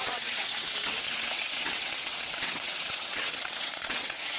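Foli (featherback) fish kofta deep-frying in hot oil in an iron karahi: a loud, steady sizzle with sharp spitting pops less than a second apart.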